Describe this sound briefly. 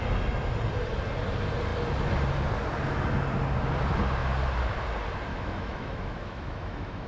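Road traffic on a busy street.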